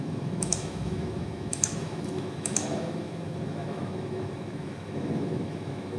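A few sharp computer mouse clicks about a second apart in the first three seconds, over a faint low room hum.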